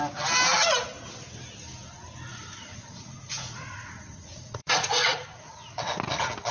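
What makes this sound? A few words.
goose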